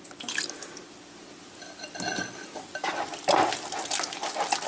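Metal wire whisk beating wet oat and chia pancake batter in a ceramic bowl, the wires scraping and clinking against the bowl. It starts about halfway through, with one sharper knock soon after.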